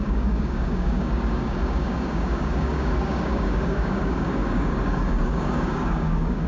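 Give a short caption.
Steady low rumble of vehicle noise, heard from inside a car.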